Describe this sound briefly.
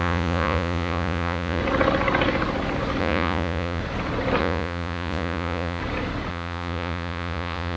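Vintage biplane's piston engine and propeller running steadily as it flies past overhead, with a few brief swells in level.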